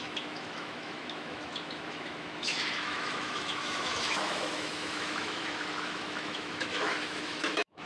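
Curry leaves crackling in hot oil in a kadai, then a sudden loud sizzle about two and a half seconds in as marinated chicken is tipped into the pan, easing into a steady frying hiss. A spatula scrapes through the pan near the end, and the sound drops out for a moment just before the end.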